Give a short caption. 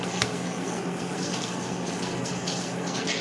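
Thick cake batter pouring and being scraped out of a plastic blender jug with a spatula into a cake pan: small wet ticks and short scrapes. A steady low hum runs underneath.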